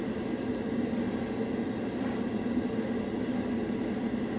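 Dual-action airbrush spraying paint in short bursts of hiss, over the steady hum of a spray booth fan.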